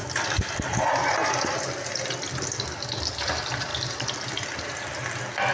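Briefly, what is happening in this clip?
Egg and shami kababs frying in shallow oil in a pan, a soft steady sizzle.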